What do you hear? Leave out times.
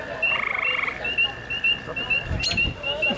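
Frogs calling from a pond.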